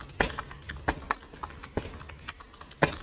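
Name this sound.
computer keyboard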